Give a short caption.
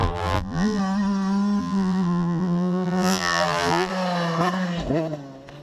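Honda CR125 motocross bike's single-cylinder two-stroke engine revving hard, its pitch sweeping up and down again and again, heard through a GoPro housing.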